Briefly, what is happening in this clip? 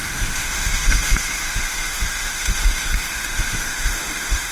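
Axi 5345 brushless electric motor of a converted Babetta 215 moped whining under way.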